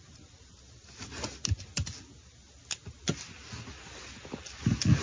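Handling sounds close to a phone's microphone: a scattering of sharp taps and clicks, then a cluster of clicks with a knock and rustle about four and a half seconds in.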